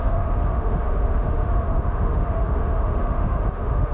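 Wind buffeting the microphone and road noise from a Wallke H9 AWD e-bike riding at speed on a rain-wet road: a steady low rumble with a faint steady whine running through it.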